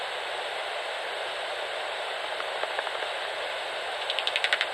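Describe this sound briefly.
Bat echolocation calls made audible through a bat detector.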